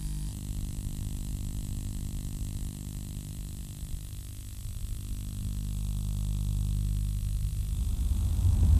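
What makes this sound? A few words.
electrical hum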